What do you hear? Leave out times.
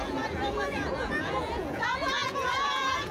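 Outdoor crowd chatter: many people talking and calling out at once.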